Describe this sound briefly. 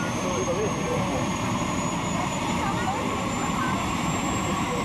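A Bell 505 helicopter's Safran Arrius 2R turboshaft spooling up on the ground. Its high turbine whine rises steadily in pitch while the main rotor speeds up.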